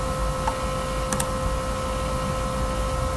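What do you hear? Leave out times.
Several faint, sharp computer mouse clicks, scattered and partly in quick pairs, over a faint steady hum.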